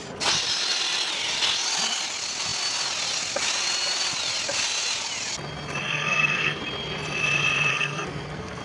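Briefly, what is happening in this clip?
Hand-held electric drill running against a diesel engine cylinder head to clean it.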